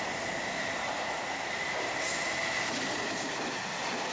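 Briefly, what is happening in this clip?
A long freight train of container flatcars, many of them empty, passing through at speed, its wheels clattering over the rail joints in a steady rhythm.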